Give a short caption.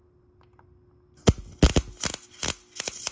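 MIG welding arc crackling as a bead is laid on a steel motorcycle frame mount.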